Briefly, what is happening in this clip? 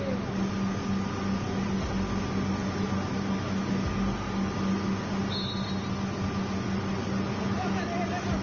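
Steady noise of idling and passing vehicles, with a constant low hum underneath and faint voices now and then.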